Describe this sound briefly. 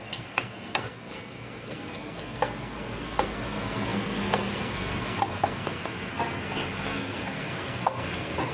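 Quick irregular clicks and knocks of red snapper pieces being scraped and cut on a large curved blade over a wooden chopping block as the fish is scaled and cleaned.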